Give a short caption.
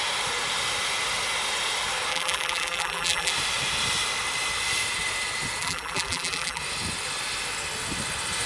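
Turbine-powered radio-controlled scale model Bell 412 helicopter flying close by: a steady turbine whine over the rotor noise.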